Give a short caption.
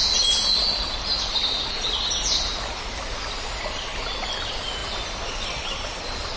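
Birds chirping and calling in many short, quick phrases throughout, over a steady soft hiss.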